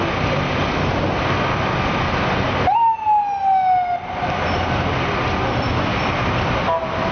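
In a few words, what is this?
ambulance siren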